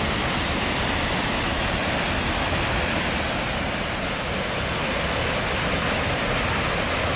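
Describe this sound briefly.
Waterfall pouring from a cave mouth onto rocks: a steady, loud rush of falling water.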